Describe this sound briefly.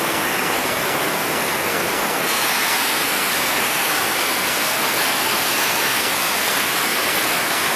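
Loud, steady roar of whitewater rapids on the Chattooga River, water pouring over and around boulders.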